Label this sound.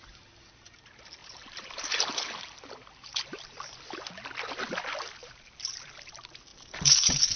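fish splashing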